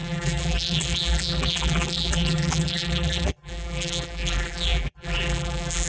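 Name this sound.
bird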